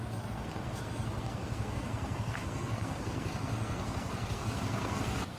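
A van's engine and tyres as it drives closer, growing slightly louder, then cutting off suddenly near the end.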